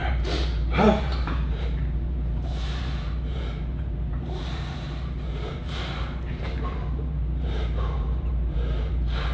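A lifter breathing hard and sharply as he braces under a loaded barbell to start a heavy squat set, with a short grunt-like sound about half a second in. A steady low hum runs underneath.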